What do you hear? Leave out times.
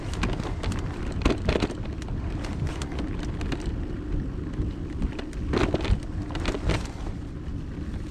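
E-mountain bike riding down a muddy, slippery forest trail: a continuous rumble of tyres and wind, with frequent knocks and rattles from the bike over bumps.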